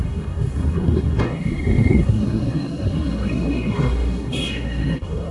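Sumitomo SH210 hydraulic excavator's diesel engine running under load, with dirt and rock spilling from the bucket into a dump truck bed. Several short high-pitched squeaks or beeps sound over the rumble.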